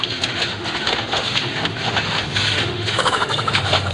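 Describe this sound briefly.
Water poured from a plastic bucket into a washbasin.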